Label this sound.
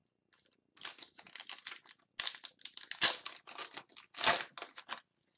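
card pack wrapper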